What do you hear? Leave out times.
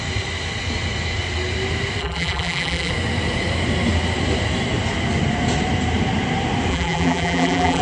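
Electric train accelerating along the station tracks.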